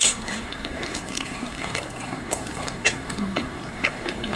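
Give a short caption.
A person eating fried cheese balls.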